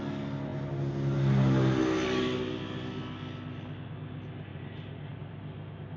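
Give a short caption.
Dawlance microwave oven running with a steady electrical hum.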